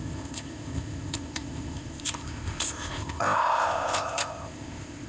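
Small plastic wire connectors being pushed onto the pins of a cassette deck's circuit board: scattered light clicks and ticks, with a short scraping rasp a little past the middle and a steady low hum underneath.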